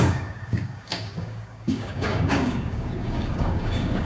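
Schindler 300A hydraulic elevator: a sharp click, then the sliding doors close with a thud just before two seconds in. A steady low hum follows as the car starts to move.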